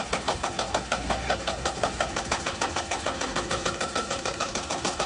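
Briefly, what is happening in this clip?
Hitachi hydraulic excavator's engine running with a thin steady whine.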